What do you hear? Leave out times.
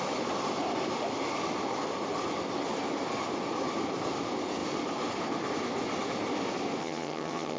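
Ride-on live steam locomotive working as it pulls a train of miniature cars, its steel wheels rolling and clicking along the rails.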